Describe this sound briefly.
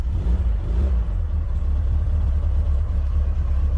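The air-cooled flat-four engine of a 1978 VW Super Beetle running with a steady low rumble.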